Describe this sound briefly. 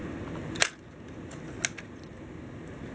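Small plastic toy-train parts and Lego wheel sets being handled, giving a few light ticks.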